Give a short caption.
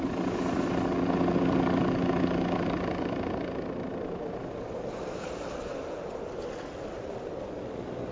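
Helicopters flying past one after another, rotor noise and turbine whine swelling and fading.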